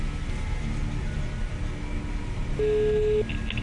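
Phone text-message notification: one short steady beep, about half a second long, nearly three seconds in, over a low steady rumble.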